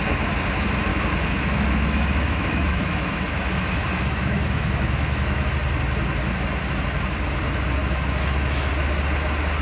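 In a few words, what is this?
truck engine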